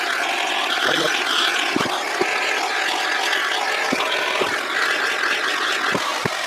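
Hand-held gas torch burning with a steady hiss, its flame playing on an aluminium crankcase to heat the crank bearing bore so a new bearing will drop in. A few light clicks sound over it, and the torch cuts off near the end.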